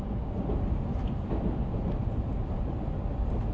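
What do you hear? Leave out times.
E7-series shinkansen running at speed, heard from inside the passenger car.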